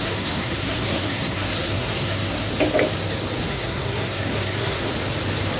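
Mixed seafood sizzling in a hot nonstick wok as a spatula stirs it, a steady hiss over a low hum, with a short scrape or knock of the spatula about two and a half seconds in.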